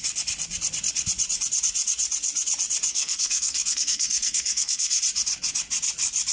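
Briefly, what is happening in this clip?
Hand-sanding a steel knife blade with a folded sheet of dark sandpaper.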